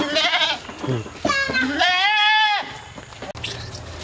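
A young black-and-white goat bleating: one long, quavering bleat of over a second, starting about one and a half seconds in.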